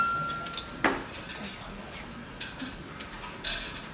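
Tableware clinking: one sharp clink that rings briefly, then a second knock about a second later and a few faint ticks, over a quiet murmur of people in the room.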